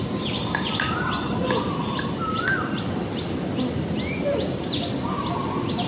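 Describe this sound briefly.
Wild birds chirping and whistling over a steady outdoor background hiss, with many short overlapping calls throughout.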